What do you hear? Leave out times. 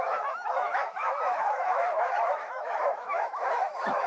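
A team of harnessed sled dogs barking and yelping all at once in a dense, unbroken chorus: the excited clamour of dogs eager to start running.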